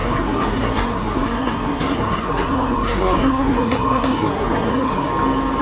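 Metro train noise: a steady hum and rumble with irregular light clicks.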